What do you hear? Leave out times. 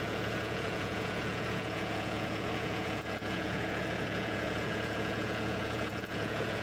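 A tractor's diesel engine running as it drives along a road.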